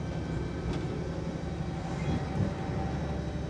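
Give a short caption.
Sanriku Railway 36-200 diesel railcar pulling away.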